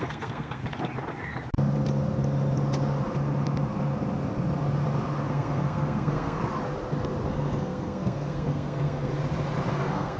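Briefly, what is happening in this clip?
Hyundai H100 pickup driving at about 80 km/h, heard from inside the cab.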